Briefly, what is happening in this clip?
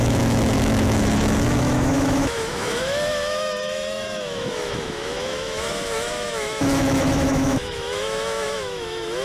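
FPV racing quadcopter motors and propellers whining, the pitch rising and falling with the throttle. The sound switches abruptly several times between a higher, wavering whine and a louder, lower, steadier buzz.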